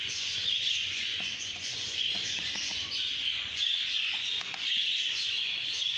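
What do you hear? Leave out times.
Budgerigars chirping and chattering in a dense, continuous twitter, with a faint steady hum underneath.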